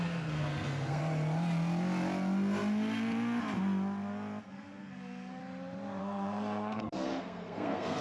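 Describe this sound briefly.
A racing car's engine running hard on a slalom course, its pitch climbing under acceleration and dropping back again and again as the car brakes and turns between the cones.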